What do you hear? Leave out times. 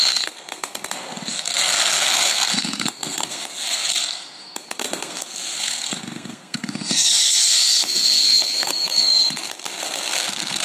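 Aerial fireworks.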